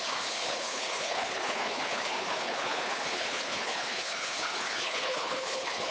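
Steady, even background noise of a busy indoor exhibition hall, with faint distant voices now and then.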